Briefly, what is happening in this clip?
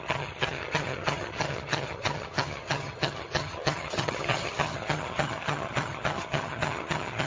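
Fairbanks-Morse 346 oilfield engine running steadily on a pumping unit.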